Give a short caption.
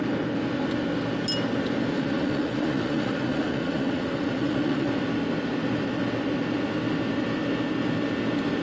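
Steady mechanical hum of a running machine.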